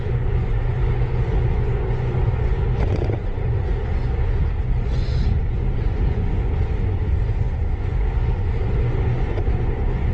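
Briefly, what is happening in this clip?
Wind rushing over the microphone of a camera riding on a moving road bicycle: a steady low rumble mixed with tyre noise on tarmac.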